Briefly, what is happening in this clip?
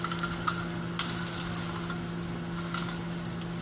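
A large K'NEX ball machine running: plastic balls rolling and clattering through the plastic tracks, giving many irregular clicks and knocks over a steady hum from the motorized lifts.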